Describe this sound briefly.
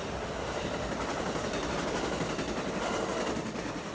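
Amtrak Pacific Surfliner passenger train, led by a Charger diesel locomotive, passing through a station without stopping.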